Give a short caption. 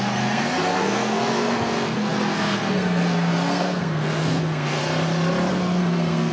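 Car engine held at high revs through a burnout, its pitch rising and falling again and again as the throttle is worked, over the rushing noise of spinning tyres.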